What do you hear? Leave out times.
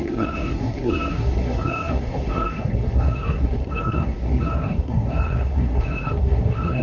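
Volvo EC210 excavator travelling on its tracks: the travel alarm beeps steadily and evenly over the low, steady drone of the diesel engine and tracks.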